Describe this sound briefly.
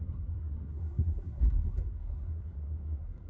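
Steady low cabin rumble of a 2022 Audi Q5 with a 2.0-litre turbo four under way, road and engine noise heard from inside the car.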